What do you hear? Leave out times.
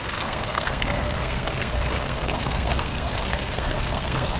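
Stone fountain's water jets splashing into its basin: a steady trickle and patter of falling water.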